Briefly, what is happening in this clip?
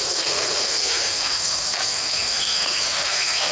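Steady high drone of forest insects.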